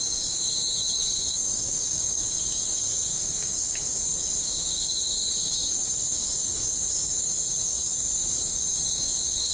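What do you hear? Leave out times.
Insect chorus: a steady, unbroken high trill.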